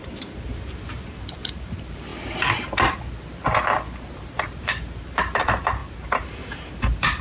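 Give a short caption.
Scattered clicks, scrapes and light knocks of hand work on a Husqvarna 181 chainsaw: a screwdriver working screws into the handle and its rubber mounts, with the plastic housing being handled.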